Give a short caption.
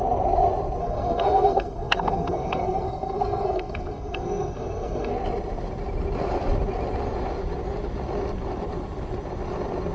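Electric RC rock crawler's motor and geartrain whining steadily as it crawls slowly over rock.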